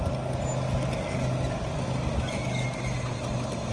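Garden-scale model passenger train rolling past on outdoor track: a steady rumble of metal wheels on the rails with scattered clicks and a steady low hum.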